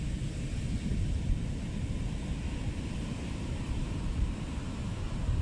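Rough sea surf breaking and washing up the beach in strong wind, a steady churning hiss, with wind buffeting the microphone as a heavy low rumble.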